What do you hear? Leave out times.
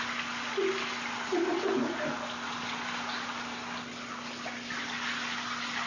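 Water spraying from a handheld shower hose and splashing onto a person in a bathtub, a steady hiss.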